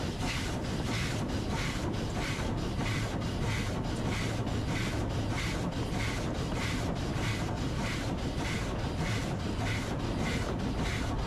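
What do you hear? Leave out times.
W class steam locomotive running along the line.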